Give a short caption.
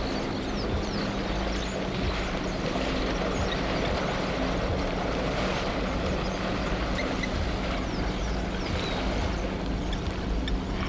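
African elephants wading and splashing in a dam: a steady wash of moving water, with wind rumbling on the microphone. A few faint high chirps sound now and then.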